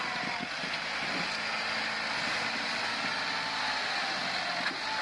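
John Deere tractor's diesel engine running steadily as it hauls a loaded trailer through deep mud.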